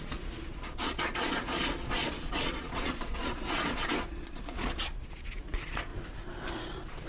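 A wooden skewer scratching and rubbing across a sheet of paper in quick, irregular strokes, with a louder burst of noise right at the end.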